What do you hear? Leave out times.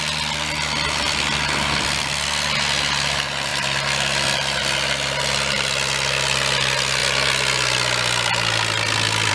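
Massey Ferguson tractor's diesel engine running hard under heavy load as it drags a weight-transfer pulling sled.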